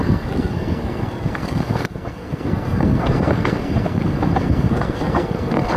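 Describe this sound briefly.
Wind buffeting the microphone of a chest-mounted camera on a mountain bike going down a rough dirt trail, with the clatter and rattle of the bike and its tyres over stones and roots.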